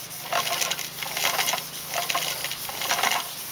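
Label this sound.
sanding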